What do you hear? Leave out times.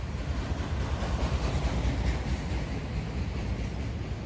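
Freight cars rolling past close by.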